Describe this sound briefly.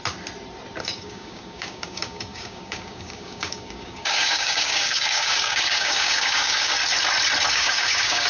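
Whole turkey deep-frying in a tall pot of hot oil.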